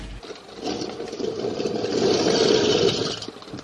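Elbow macaroni being stirred in a saucepan of water with a spatula: a swishing, scraping noise that builds from about half a second in and stops suddenly near the end. A few light clicks come at the start.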